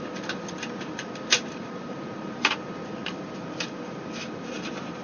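Scattered small metallic clicks and ticks of little nuts and lock washers being worked off a metal panel by hand, over a faint steady hum. The two sharpest clicks come about one and a half and two and a half seconds in.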